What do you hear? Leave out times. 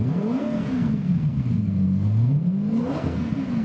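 Lazareth LM 847's Maserati 4.7-litre V8 idling steadily.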